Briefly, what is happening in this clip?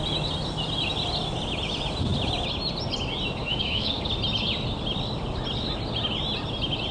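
Many birds chirping and twittering together in a dense morning chorus over steady low background noise.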